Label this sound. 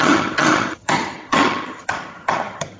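hammer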